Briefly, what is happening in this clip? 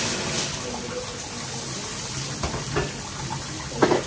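Water boiling in a wok, splashing and sloshing as a metal ladle stirs instant noodles and bok choy and a plastic strainer basket scoops them out, with sharp clinks now and then.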